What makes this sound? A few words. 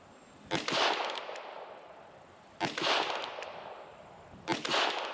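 revolver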